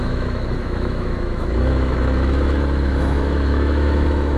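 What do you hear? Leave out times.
Motorcycle engine running while riding, over a steady rush of noise.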